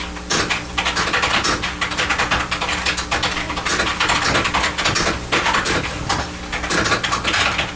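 Typing on a computer keyboard: a stream of irregular key clicks over a steady low hum, starting just after a moment of dead silence.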